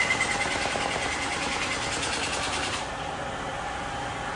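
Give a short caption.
Steady hum of a running engine amid traffic noise on a city street.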